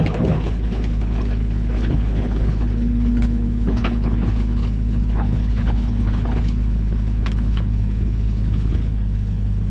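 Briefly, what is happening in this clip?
Case compact excavator's diesel engine running steadily under hydraulic load, its note shifting a little as the bucket works.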